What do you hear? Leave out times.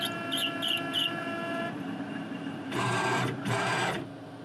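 Tormach 8L lathe running with a steady whine and hum while a drill peck-drills a pilot hole in brass bar, with irregular light ticks and clicks.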